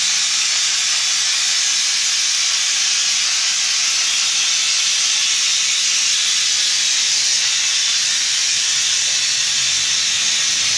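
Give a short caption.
Compressed-air spray gun hissing steadily as it sprays a chrome-effect coating onto a glass.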